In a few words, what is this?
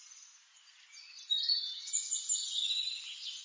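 bird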